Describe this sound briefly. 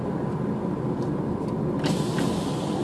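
Car driving along a highway, with steady road and engine noise heard inside the cabin.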